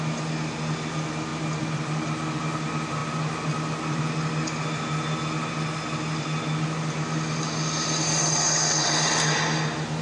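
A steady mechanical hum, like a fan or air-conditioning unit, with a louder hiss swelling for about two seconds near the end.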